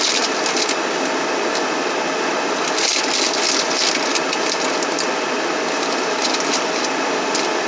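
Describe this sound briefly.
Steady blowing hum of a parked car's heater fan in the cabin.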